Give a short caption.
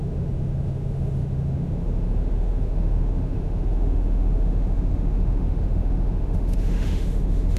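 A steady low rumble of background hum.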